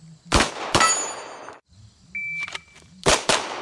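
Beretta 92 Elite LTT 9mm pistol firing four shots in two quick pairs, the first about half a second in and the second near the end. Steel plate targets ring on the hits, with a short ding midway.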